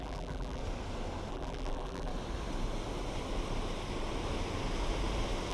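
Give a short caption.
Parker Creek rushing in white water over rocks and past a concrete diversion structure.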